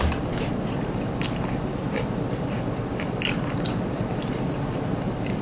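Fried chicken being bitten and chewed close to the microphone: scattered short, crisp crunches and crackles of the coating.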